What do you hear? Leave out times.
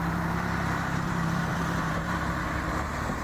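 Small diesel shunting locomotive hauling coaches.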